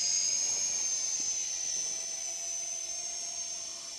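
Small quadcopter drone in flight, its propellers and motors making a steady high-pitched whine that grows fainter near the end.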